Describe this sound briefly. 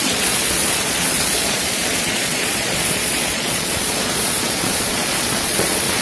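Waterfall: water falling onto rocks close by, a steady rushing hiss.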